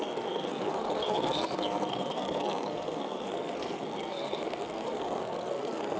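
Steady rushing outdoor background noise at a bald eagle nest, with a few faint, high bird chirps.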